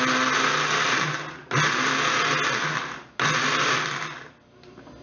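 Countertop blender run in three short pulses, each starting suddenly and winding down after a second or so, chopping chunks of bell pepper, onion and cream cheese into a sauce.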